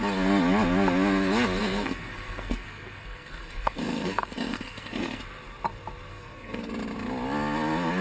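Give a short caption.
Motocross dirt bike engine being ridden hard, its pitch climbing and dropping with the throttle in four or five strong surges with quieter running between.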